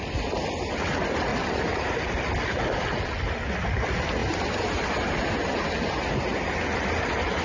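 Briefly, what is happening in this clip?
Small waves breaking and washing up a sandy beach.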